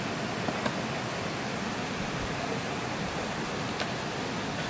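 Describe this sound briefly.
Mountain river rushing over rocks, a steady rush of water.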